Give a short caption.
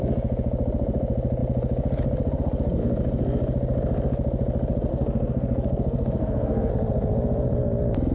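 KTM 690 Enduro R's single-cylinder four-stroke engine running under way through a Wings exhaust with a large dB killer.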